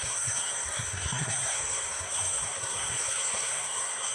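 Crickets chirping steadily in the background, with soft rustling and handling noises as Teflon (PTFE) thread tape is wound onto a plastic pipe fitting.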